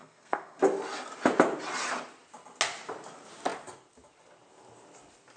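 A cutting board and kitchen knife being handled on a kitchen worktop: about six sharp knocks and clatters in the first four seconds, with a brief scrape about two seconds in.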